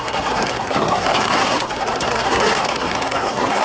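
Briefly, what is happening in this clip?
Steady heavy rain falling on pavement.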